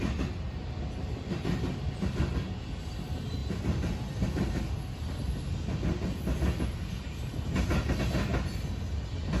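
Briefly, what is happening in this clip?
Norfolk Southern mixed freight train's cars rolling past: a steady low rumble with the repeated clickety-clack of steel wheels over rail joints.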